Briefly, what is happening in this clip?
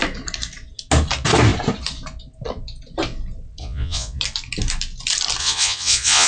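Plastic shrink wrap and foil card packs crinkling and tearing as a sealed box of trading cards is cut open and its packs ripped open, with many small clicks and crackles of cardboard and wrapper handling.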